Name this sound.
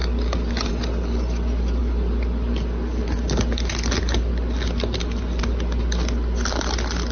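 foil wrapper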